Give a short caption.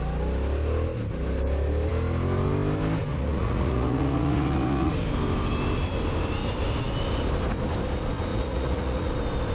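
Yamaha MT-07's parallel-twin engine pulling away and accelerating hard through several gears.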